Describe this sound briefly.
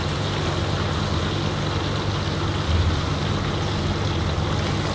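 Hot oil in a frying pan sizzling steadily as raw cut potato sticks are lowered into it with a metal skimmer, with a few light knocks here and there.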